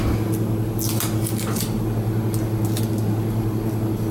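Adhesive tape being handled and pressed down over a laptop display cable connector: a quick run of sharp crackling clicks about a second in, then a few fainter ticks, over a steady low hum.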